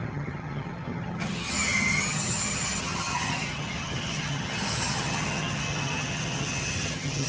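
Electric linear-actuator door opener running as it pushes a wooden shop door open. A motor whine starts about one and a half seconds in, gliding in pitch at first and then running steadily.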